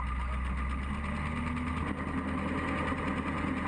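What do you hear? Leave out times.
Off-road buggy engine running with its revs slowly rising and falling.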